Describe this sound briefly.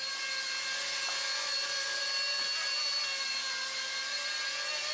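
Micro electric RC Bell 222 (Airwolf) helicopter in flight.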